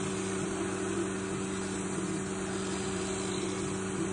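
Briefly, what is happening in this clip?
Nidek 7070 lens edger grinding an eyeglass lens during its automatic cycle: a steady motor hum from the spinning grinding wheel, with a hiss from the grinding and the water spray on the wheel and lens.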